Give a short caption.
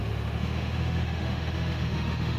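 Sonalika DI-50 RX tractor's diesel engine running steadily under load while pulling a rotary tiller, growing gradually louder as it draws near.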